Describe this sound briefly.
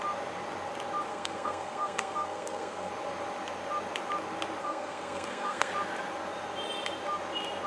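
Micromax X342 keypad phone's key tones: short, same-pitched beeps with light key clicks at irregular intervals as the navigation keys are pressed through the menus. A steady hum runs underneath.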